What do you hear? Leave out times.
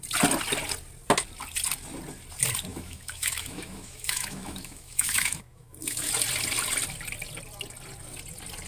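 Tap water running on and off into an aluminium pot of glutinous rice in a sink, filling it to wash the rice.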